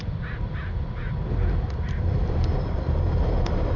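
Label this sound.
traffic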